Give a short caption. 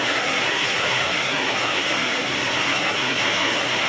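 Hand-held propane torch burning with a loud, steady rushing hiss, over a low steady hum.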